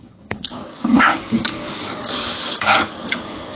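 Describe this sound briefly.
Close-miked chewing of spicy instant noodles and fried egg, with wet mouth clicks and smacks coming in irregular bursts.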